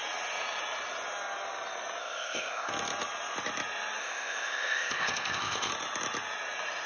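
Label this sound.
hand mixer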